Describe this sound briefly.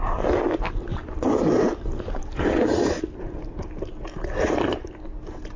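Wet, squelching sounds of a sauce-soaked braised pork joint being torn apart by hand and bitten and chewed close to the microphone, in several separate wet bursts.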